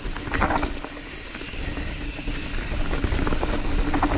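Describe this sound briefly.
Nukeproof Scout 275 hardtail mountain bike descending a rough, tight trail at speed: continuous tyre rumble, wind rush and the frame and components rattling over bumps.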